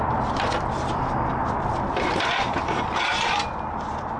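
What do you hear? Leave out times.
A metal hand truck being unhooked from a telescope's base and its strap pulled off, with several spells of clatter and scraping as the dolly and strap are handled and moved aside, over a steady background hiss.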